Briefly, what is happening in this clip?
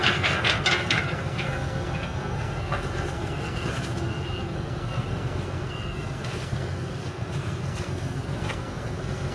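A small coastal fuel tanker's diesel engine running with a steady low rumble as the ship manoeuvres alongside.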